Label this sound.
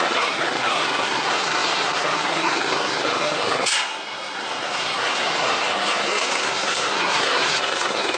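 mixer engine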